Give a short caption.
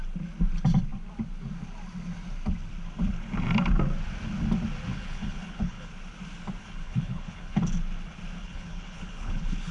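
Wind buffeting the microphone over the rush of water past the hull of a Half Ton racing sailboat moving fast through choppy sea, with a few louder knocks and slaps.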